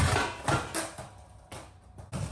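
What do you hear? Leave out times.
Skateboard wheels rolling on smooth concrete, with repeated sharp board clacks and knocks against a low metal flat bar during nollie smith grind attempts. The noise comes in loud stretches with quieter gaps between them.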